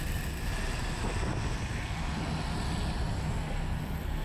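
A sport-fishing boat's engines running steadily under way, with wind and water rushing past.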